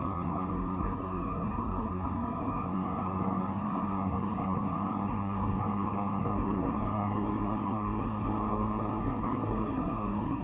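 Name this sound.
vehicle engine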